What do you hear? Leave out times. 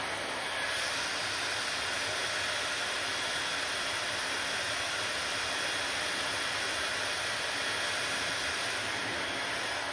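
Handheld hair dryer running continuously, its fan and air stream making a steady rushing whoosh as it blows through wet hair.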